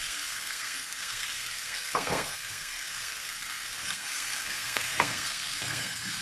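Sliced chayote sizzling in butter in a frying pan, with a steady hiss, stirred with a wooden spoon that knocks against the pan twice, about two and five seconds in.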